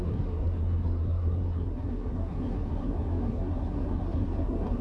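Diamond Dimona motorglider's propeller engine running steadily at low taxi power, a constant low drone.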